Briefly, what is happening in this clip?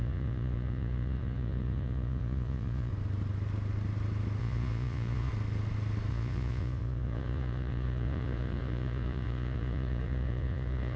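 Honda Rebel 500's parallel-twin engine running with a steady note as the motorcycle rolls slowly downhill.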